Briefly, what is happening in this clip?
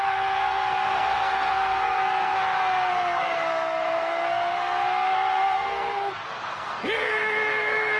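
Football commentator's goal cry.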